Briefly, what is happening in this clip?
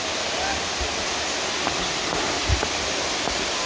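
Steady rushing of a rainforest waterfall and creek, with scattered light clicks and knocks close by.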